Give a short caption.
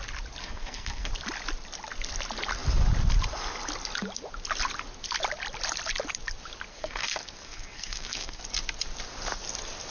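Water splashing and dripping with scattered sharp clicks, as a hooked Arctic grayling is played and brought in at the water's edge.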